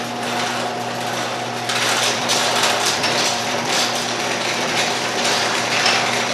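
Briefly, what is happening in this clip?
LiftMaster garage door opener running, its motor humming with a rattle from the drive and the sectional door moving on its tracks.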